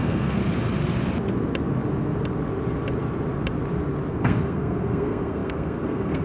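Steady low rumble of idling vehicle engines. Faint sharp clicks come roughly every two-thirds of a second from about a second in, and there is a single knock about four seconds in.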